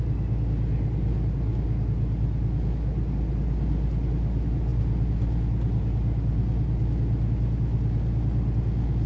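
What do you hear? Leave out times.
Kenworth semi truck driving on the highway: a steady low engine drone and road rumble that stays even throughout.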